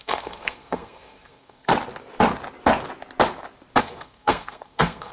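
Plastic zip-top bag rustling as it is handled and sealed, then a marble rolling pin crushing mint Oreo cookies inside the bag in regular crunching strokes, about two a second, starting about two seconds in.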